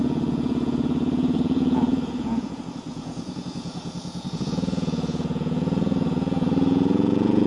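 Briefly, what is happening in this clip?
2019 Honda CB500X's parallel-twin engine through a Mivv Suono aftermarket exhaust, heard from the bike while riding. After a lighter stretch it accelerates hard through the gears, the pitch rising, with a short break at each of about three upshifts.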